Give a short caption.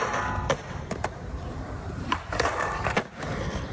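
Skateboard on concrete.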